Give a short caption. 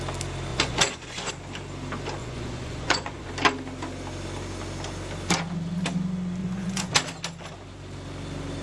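John Deere 310A backhoe's engine running steadily as the backhoe digs at a stump, its hum changing in strength several times. Sharp clanks and knocks from the bucket and linkage come at irregular intervals over it.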